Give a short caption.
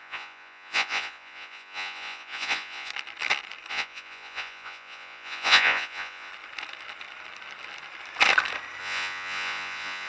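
Camera mount on a moving ride rattling and knocking over bumps in the pavement, with a steady rush of road and wind noise.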